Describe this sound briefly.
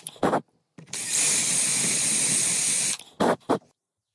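A run of short, abruptly cut clips of electric power tools running, opening with a cordless jigsaw's motor whining at a steady pitch.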